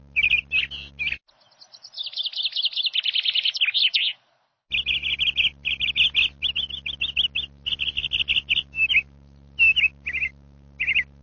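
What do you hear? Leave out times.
Birds chirping in quick runs of short, high notes, with brief gaps between runs.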